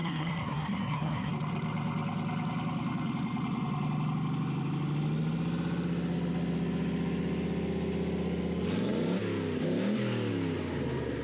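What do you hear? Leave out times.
Car engine running steadily.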